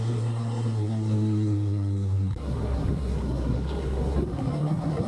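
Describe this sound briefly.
Motorcycle engine running as the bike is ridden through city traffic.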